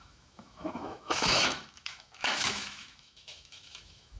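A sequin-filled balloon handled over a tray of clear slime: a rustling swell about a second in, then one sharp snap a second later.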